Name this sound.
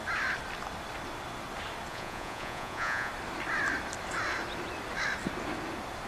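bird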